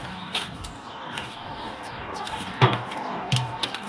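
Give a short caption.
Domestic turkeys calling.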